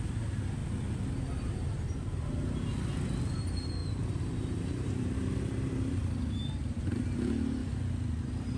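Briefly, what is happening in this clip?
Busy street traffic: a steady low rumble of motor vehicle engines.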